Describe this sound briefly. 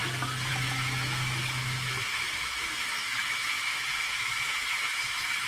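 Bathroom sink tap running steadily into a ceramic washbasin.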